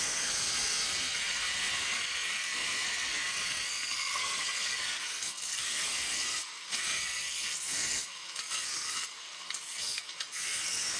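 Steel plate being ground on a vertical belt sander: a loud, steady grinding hiss. Over the second half the piece is lifted off the belt and pressed back several times, so the hiss briefly drops.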